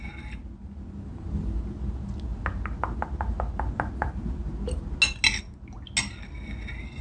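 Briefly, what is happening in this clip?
Metal spoon clinking against a bowl: sharp clinks with short high ringing and runs of quick taps as if stirring. Soft low thumps from handling.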